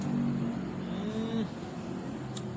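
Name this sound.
vehicle engine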